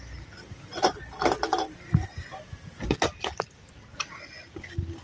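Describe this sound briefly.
Scattered light clicks, taps and scrapes of fingers and rice against a stainless steel plate and bowl as food is mixed and scooped by hand.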